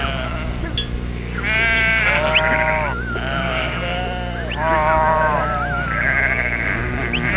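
A flock of sheep bleating, many calls one after another and overlapping, some high and some lower.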